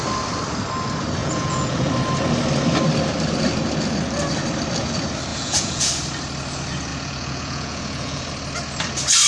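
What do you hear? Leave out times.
Hi-rail maintenance truck backing slowly on the rails.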